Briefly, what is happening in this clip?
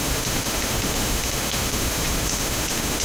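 Typing on a computer keyboard.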